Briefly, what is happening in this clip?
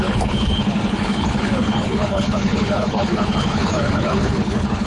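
Fire truck's diesel engine idling steadily, a fast even throb, with voices talking faintly in the background.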